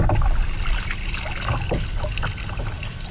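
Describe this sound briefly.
Handling noise aboard a fishing kayak: a few irregular knocks and bumps against the hull over a steady low rumble.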